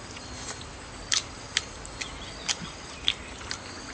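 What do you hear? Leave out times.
Small roasted birds being torn apart and eaten by hand, with a few sharp cracks of bones and crisp skin at irregular moments. A steady high-pitched whine runs underneath.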